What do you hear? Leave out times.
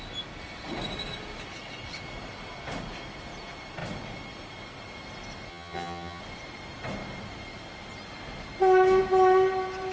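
SS4 electric locomotive rolling slowly by.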